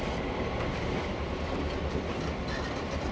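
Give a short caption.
Several EMD SD9 diesel locomotives rolling slowly past, their engines giving a steady low drone while the wheels click over the rail joints.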